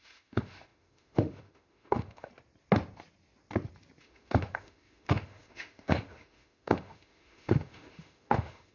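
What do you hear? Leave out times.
Wooden pestle pounding boiled cocoyam paste for achu in a wooden mortar.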